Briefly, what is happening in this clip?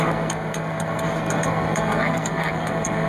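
Rally of mini table tennis.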